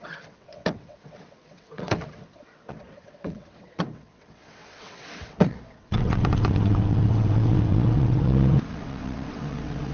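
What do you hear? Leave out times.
Knocks and thumps as a dead pig is hauled onto a ute's tail door and tray.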